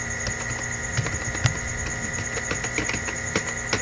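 Computer keyboard keys clicking at an uneven pace as a word is typed, a few keystrokes a second, over a steady faint high whine.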